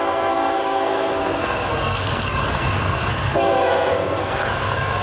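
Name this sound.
train horn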